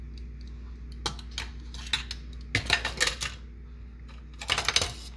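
Kitchen tongs clicking and tapping against a mixing bowl while a catfish nugget is dredged in seasoned flour and cornmeal: a few single clicks, then two quick clusters of taps about three and five seconds in.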